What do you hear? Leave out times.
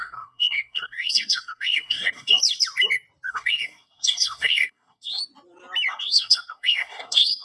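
White-rumped shama (murai batu) singing loudly in rapid, varied phrases of whistles and harsh chattering notes.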